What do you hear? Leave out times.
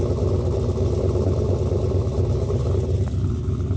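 2002 Chevrolet Camaro's exhaust idling with a deep, steady drone, just after the engine has been started.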